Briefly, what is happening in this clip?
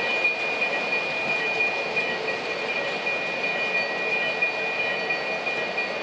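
O-gauge model freight trains rolling on three-rail track, a steady rolling rumble and rattle.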